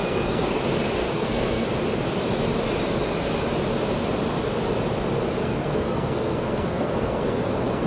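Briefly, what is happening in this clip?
Taiwan High Speed Rail 700T train running into an underground station platform and slowing.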